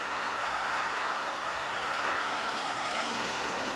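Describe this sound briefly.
Intermodal freight train of semitrailers on pocket wagons rolling past.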